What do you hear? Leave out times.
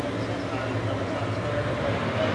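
A pack of crate dirt late model race cars running laps, their V8 engines overlapping in a loud, shifting drone that rises and falls as cars rev through the turns.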